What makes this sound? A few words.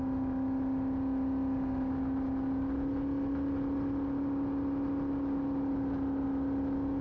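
boat engine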